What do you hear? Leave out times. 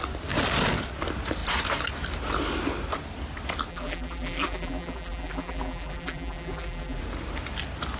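A person eating fast food: faint chewing and biting, with scattered small clicks and a few soft rustles of the food and its packaging being handled.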